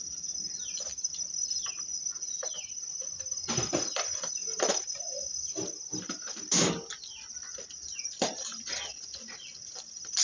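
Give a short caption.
A small taped cardboard parcel being handled and cut open with scissors: scattered rustles, scrapes and sharp clicks.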